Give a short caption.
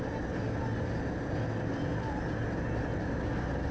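Steady engine and road noise heard inside the cab of a vehicle cruising on a country road, a constant low rumble with tyre noise and no changes.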